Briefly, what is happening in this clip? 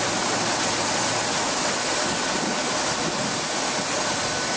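Cross Country Class 220 Voyager diesel-electric multiple unit running into the platform and drawing to a stand, its underfloor Cummins diesel engines humming under a steady rush of train noise.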